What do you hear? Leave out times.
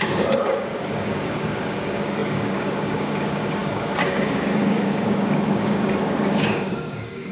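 Voest Alpine DA250 centre lathe running, its geared headstock and spindle giving a steady mechanical whir.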